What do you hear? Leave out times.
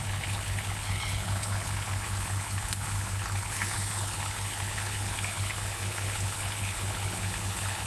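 Pieces of tempeh sizzling steadily as they fry in hot oil in a wok, with a few faint crackles, over a steady low hum.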